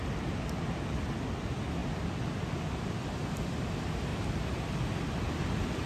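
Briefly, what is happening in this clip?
Steady, unbroken roar of rough storm surf in heavy rain, with no single wave crash standing out.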